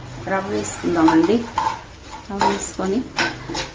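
Metal spoon stirring semolina in a metal pan, with a few sharp clinks of the spoon against the pan in the second half. A woman's voice speaks over it.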